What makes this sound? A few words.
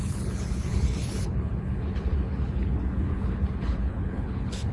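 spray paint can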